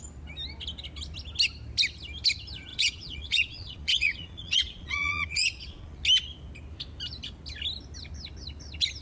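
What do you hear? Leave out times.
Oriental magpie-robin calling and singing: many sharp chip notes mixed with short warbled and whistled phrases, coming in bursts with brief pauses between.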